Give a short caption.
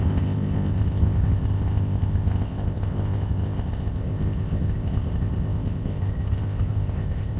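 Off-road kart's engine running at a steady pace as the kart drives along, a continuous low drone.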